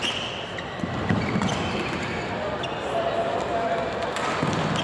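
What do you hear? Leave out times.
Badminton play: rackets striking the shuttlecock in sharp cracks at irregular intervals, court shoes squeaking in short chirps, and thuds of footsteps on the court mat.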